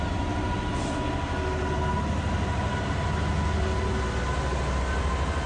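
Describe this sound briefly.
A Class 66 diesel locomotive's two-stroke EMD engine passes close by, hauling a freight train.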